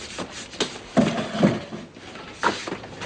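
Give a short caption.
A wooden front door being unlocked and opened: a scatter of short clicks and knocks.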